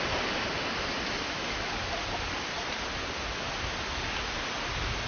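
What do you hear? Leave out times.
Wind rushing steadily through trees and palm fronds.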